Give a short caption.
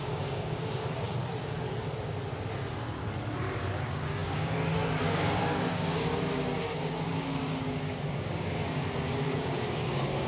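Several winged sprint cars' V8 engines racing on a dirt oval, with pitch rising and falling as they go through the turns.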